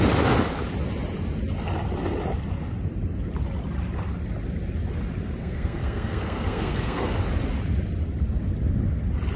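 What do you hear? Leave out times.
Shallow surf washing up on a beach, with wind buffeting the microphone. Several louder rushes of water rise and fall.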